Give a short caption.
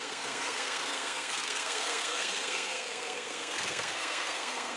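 N gauge model diesel locomotive running around its track loop: a steady mechanical whir of its small motor and gearing with wheels running over the rail joints. The sound swells and fades several times as the engine comes near and moves away.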